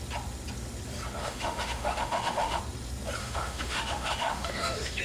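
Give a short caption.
A utensil stirring rice in a metal saucepan, scraping and clicking against the pot in quick irregular strokes, over a steady sizzle from the stove.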